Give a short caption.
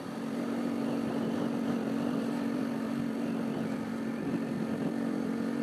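Small four-stroke motorcycle engine, a 1980 Honda C70, running steadily at road speed with rushing air.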